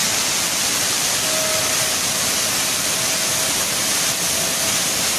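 Flash-flooded river of muddy water rushing past in a steady, unbroken roar of turbulent water.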